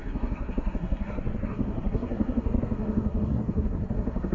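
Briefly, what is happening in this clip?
Distant military helicopter in flight.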